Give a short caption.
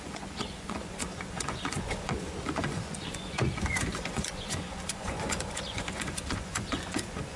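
Irregular small clicks and knocks of a hand socket driver with a 9/32 socket fumbling at a screw in a car's plastic dash trim, where the socket keeps slipping.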